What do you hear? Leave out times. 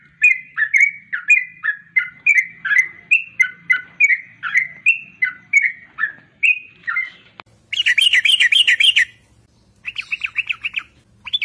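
Yellow-vented bulbul (trucukan) calling.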